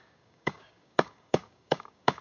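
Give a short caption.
Small hatchet hewing a hardwood stick held upright on a log.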